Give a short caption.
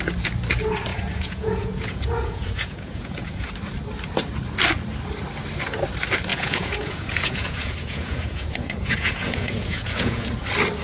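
Rottweiler puppies growling and scuffling over cardboard as they tug at a toy.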